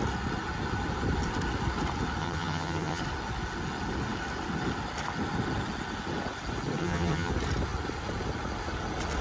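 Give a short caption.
Wind buffeting the microphone and tyre noise from a bicycle descending a paved road, a loud, steady rush that swells and eases with speed.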